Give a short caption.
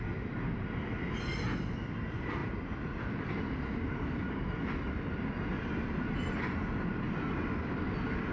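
Container wagons of a freight train rolling past at speed, a steady rumble of wheels on rail broken by irregular sharp clacks at the rail joints and crossing, with a thin steady squeal from the wheels.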